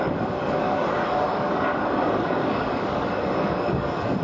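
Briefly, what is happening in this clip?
Boeing 777 jet engines at takeoff power: a steady, loud rumble with a held whine as the airliner rolls and climbs away.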